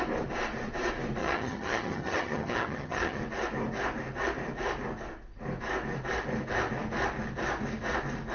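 Japanese pull saw cutting down through a wooden board by hand in quick, even strokes, with one short break a little past halfway. It is the vertical cut down to the halfway line of a halving joint.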